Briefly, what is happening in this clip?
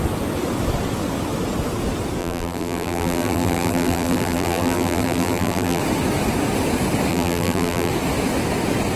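Fast mountain stream running over rocks.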